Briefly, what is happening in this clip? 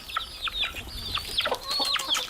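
Mushrooms and onion rings sizzling in butter in a cast-iron skillet.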